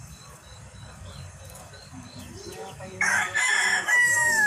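A rooster crowing once, about three seconds in, loud and ending on a long falling note. Faint, repeated high chirps are heard before it.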